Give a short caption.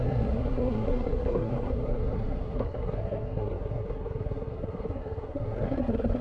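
BMW G310 GS single-cylinder engine running as the motorcycle rides over gravel and through shallow water in a riverbed.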